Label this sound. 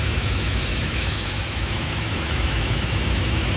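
frying pan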